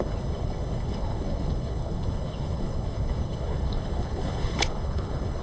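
Steady low outdoor rumble with faint, scattered high chirps, and one sharp click about five seconds in.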